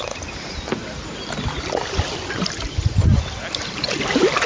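Water trickling and lapping around a kayak on a river, with scattered clicks and a few low thumps from the handheld phone; the loudest thump comes a little past the middle.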